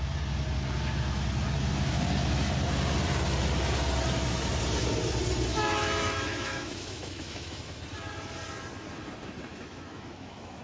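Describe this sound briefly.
Freight train passing behind two diesel locomotives, CN 8829 and BCOL 4642.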